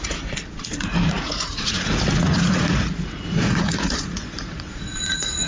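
Kittens scrambling and clawing on a cardboard floor and a slatted plastic basket, an irregular scratching and rustling with sharp clicks, busiest in the middle.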